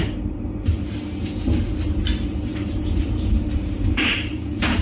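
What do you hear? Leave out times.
Washing-up at a kitchen sink: scattered knocks and clinks as items are handled and scrubbed.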